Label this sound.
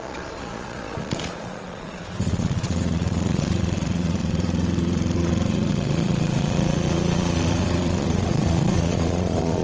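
motorcycle engine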